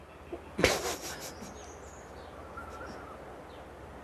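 A single sharp knock on a wooden tabletop about a second in, as something is set down, then a low steady background.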